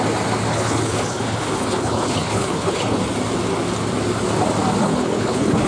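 Road traffic on a wet mountain road: car and motorcycle engines running with a steady hiss of tyres on wet asphalt. An engine note grows louder near the end.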